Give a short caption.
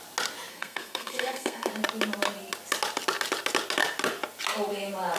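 Metal spoon clicking and scraping against a small bowl as it stirs a thick, gooey soap mixture, in many quick irregular clicks. A voice talks in the background at times.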